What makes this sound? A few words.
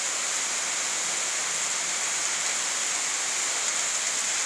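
rain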